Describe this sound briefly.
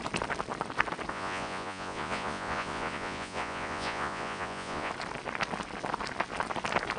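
Soybean paste soup boiling in a pot: a steady crackle of many small bubbles popping.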